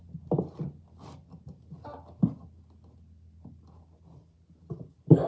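Books being handled and pulled out of a container: scattered soft knocks and rustling, with one louder thump shortly before the end.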